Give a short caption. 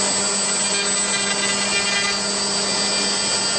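A CNC wood router's 9 kW HSD spindle cutting through a wood panel: a steady high whine over the noise of the bit in the wood, with a constant low hum.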